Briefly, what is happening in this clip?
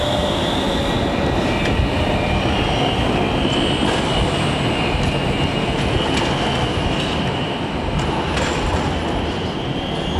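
Articulated low-floor tram rounding a tight curve, its wheels squealing in a high steady tone for most of the time over the rumble of the running gear.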